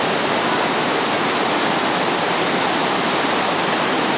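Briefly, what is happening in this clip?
Water cascading over rocky falls and rapids: a steady, unbroken rush.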